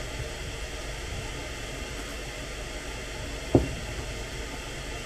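Steady hiss of a stovetop kettle heating on the gas stove, not yet boiling. About four seconds in there is a single light knock, a mug or spoon touching the table.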